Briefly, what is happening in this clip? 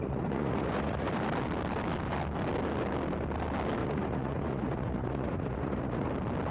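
Jump plane's engine droning steadily.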